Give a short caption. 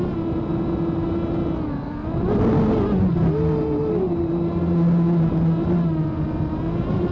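250-size FPV quadcopter's motors and propellers buzzing steadily, heard from the camera on board.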